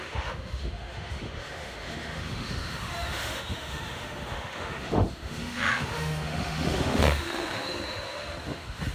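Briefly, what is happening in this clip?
Align T-Rex 700 Pro DFC radio-controlled helicopter in flight, its main rotor chopping with a steady high whine, the sound swelling and fading as it passes.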